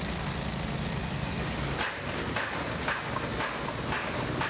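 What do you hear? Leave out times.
Heavy construction machinery at work.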